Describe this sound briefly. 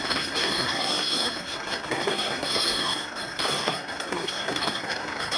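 Hino recycling collection truck working on a street: its diesel engine running, with sudden hisses, clanks and knocks and recurring high squeals.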